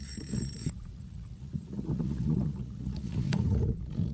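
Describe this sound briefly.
Low, uneven rumbling and knocking of a Hobie Outback plastic fishing kayak and its gear being handled on the water.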